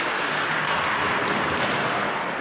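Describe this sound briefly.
Ice hockey play in a rink.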